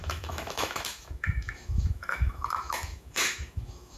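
Light clicks and taps of small plastic toiletry bottles being handled, with a sharper click about three and a half seconds in and a few faint squeaks in between.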